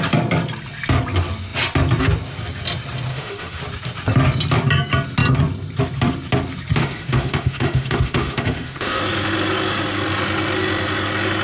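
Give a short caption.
Cold tap water running into a stainless steel sink as a paint-stripped magnesium chainsaw engine housing is rinsed and scrubbed, with repeated knocks and clatters of the part against the sink.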